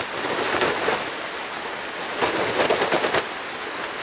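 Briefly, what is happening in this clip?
Puffy nylon sleeping bag rustling as it is lifted, shaken out and handled, in several bursts.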